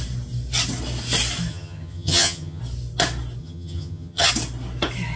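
Wooden spoon stirring dry powdered tea mix in a large aluminium stockpot: short, irregular scraping strokes against the metal pot, every half second to a second, over a low steady hum.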